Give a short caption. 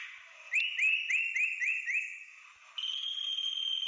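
Common iora (sirtu) calls played as a bird-luring track, meant to draw in wild ioras.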